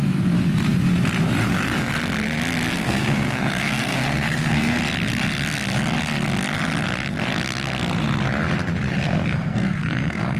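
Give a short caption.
Several racing quad bikes' engines running hard, rising and falling in pitch as they rev and shift.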